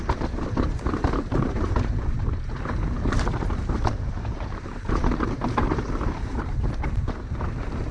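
Mountain bike riding fast down rough rocky singletrack: tyres grinding and crunching over rock, with frequent sharp clacks and rattles from the bike taking hits, over a steady low rumble of wind on the microphone.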